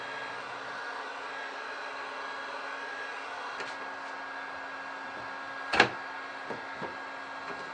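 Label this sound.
heat gun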